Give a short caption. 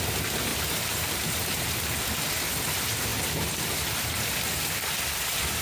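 Steady rain falling.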